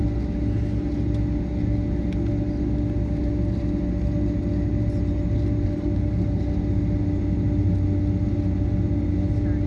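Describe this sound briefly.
Inside the passenger cabin of a Boeing 767-300ER taxiing: a steady low drone of the engines at taxi power, with a constant hum running through it.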